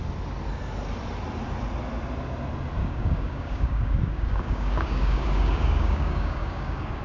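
Cars driving past close by on a street, with engine and tyre noise and a deep low rumble that swells to its loudest in the middle.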